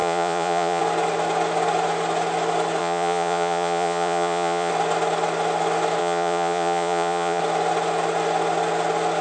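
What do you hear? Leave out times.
Film projector running: a steady mechanical whir and hum that does not change.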